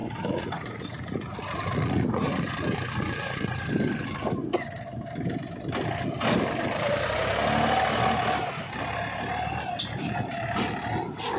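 Mahindra tractor's diesel engine running under load as the tractor drives through loose dirt, with short clatters; the engine note wavers up and down in pitch through the second half.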